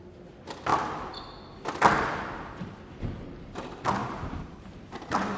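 A squash ball being struck by rackets and smacking off the court walls during a rally. There are about five sharp cracks a second or so apart, each ringing on briefly in the large hall.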